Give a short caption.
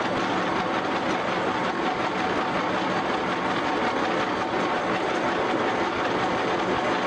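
H-beam bevelling machine's milling cutter cutting a bevel along the edge of a steel flange, a loud, steady machining noise over the hum of the machine's motor.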